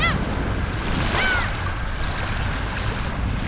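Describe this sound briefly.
Steady wind and calm sea washing on the shore.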